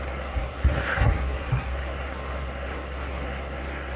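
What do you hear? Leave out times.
Steady electrical hum.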